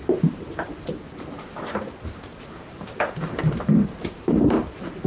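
Potatoes being sorted by hand: scattered knocks and thuds as potatoes are tossed into a plastic tub and set down on a stainless steel table, the loudest a little before four seconds in and again just after.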